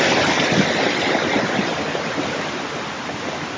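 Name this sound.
stream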